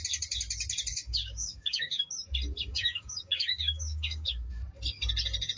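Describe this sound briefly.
Caged long-tailed shrike singing nonstop: a rapid stream of varied, chattering high notes.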